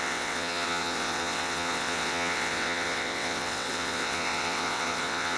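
Handheld heat gun blowing steadily, its fan and hot air making a continuous hiss as it dries fresh acrylic paint.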